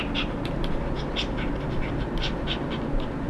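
Stylus writing on a pen-tablet screen: faint, short scratchy strokes, several a second, over a low steady room hum.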